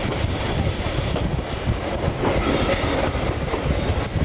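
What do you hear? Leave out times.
Passenger coach of a steam-hauled train running, heard through an open window: a steady rumble of wheels on rail with clicking over the joints.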